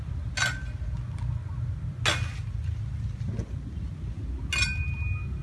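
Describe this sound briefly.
Machete chopping at a bamboo stem.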